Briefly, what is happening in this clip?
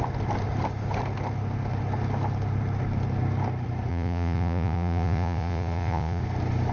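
Off-road vehicle's engine running steadily at low speed, its pitch rising and falling a little.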